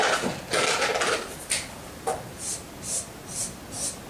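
Marker drawing on a whiteboard: a regular run of short, high swishes about two a second as vertical strokes are drawn, after some louder scuffing and handling noise in the first second and a half.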